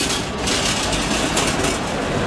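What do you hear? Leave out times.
Vintage electric tram passing close by, its wheels running over the rails with a steady rolling rumble.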